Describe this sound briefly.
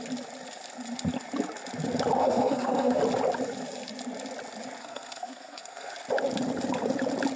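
Scuba diver breathing through a regulator underwater.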